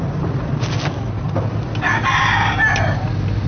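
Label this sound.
rooster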